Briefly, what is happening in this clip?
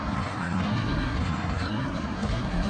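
Miniature steam locomotive on a garden railway hauling passenger carriages, its running and the carriages' wheels on the track growing gradually louder as it approaches.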